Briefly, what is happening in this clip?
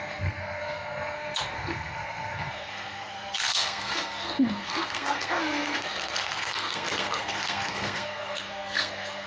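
Close-miked eating: chewing and crunching mouthfuls of asinan sayur (vegetable salad in chili sauce) with crackers, with scattered sharp clicks of a metal spoon against a plastic bowl.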